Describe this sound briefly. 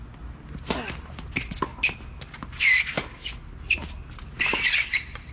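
Tennis balls struck by rackets in a rally on a hard court.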